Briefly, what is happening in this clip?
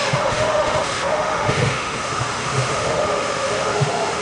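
Mini shop vac running steadily with a constant motor whine, its crevice nozzle sucking ash and dust off the bottom of a grill barrel.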